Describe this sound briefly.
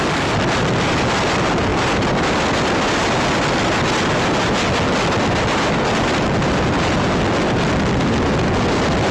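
Wind buffeting the microphone on a moving motorcycle, a loud steady rush with the motorbike's engine and road noise under it.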